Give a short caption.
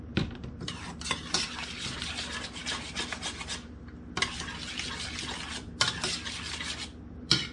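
A spoon stirring SpaghettiOs with meatballs in a stainless steel saucepan, scraping around the pot in several stretches.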